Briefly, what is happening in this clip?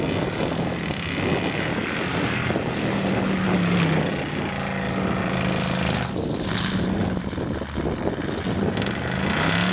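Dodge Ram pickup's engine revving under heavy load as the truck pushes into deep mud and bogs down, over a steady rough churning noise. The revs climb and fall several times.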